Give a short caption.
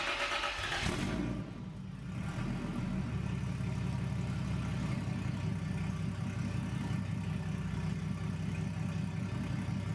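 Toyota JZ-series inline-six swapped into a Fox-body Mustang fires on the first try after sitting unstarted for over a month.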